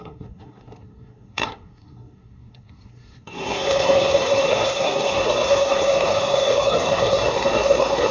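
Bubble gun's small motor switched on about three and a half seconds in and running steadily with a constant whine. A single sharp click comes about one and a half seconds in.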